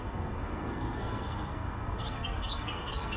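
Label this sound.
bird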